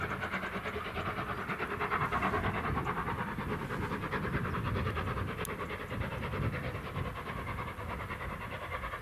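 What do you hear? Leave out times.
LMS Jubilee Class three-cylinder steam locomotive 45596 Bahamas working hard up the gradient with its train.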